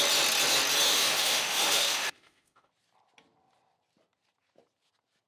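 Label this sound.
angle grinder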